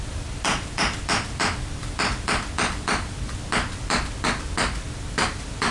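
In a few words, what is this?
airsoft pistol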